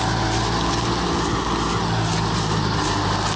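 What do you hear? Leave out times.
Kubota M6040SU tractor's diesel engine running steadily under load as it works through the field.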